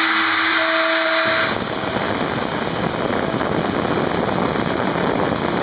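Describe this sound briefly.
CNC milling machine spindle running and cutting into an aluminium block, a steady high whine.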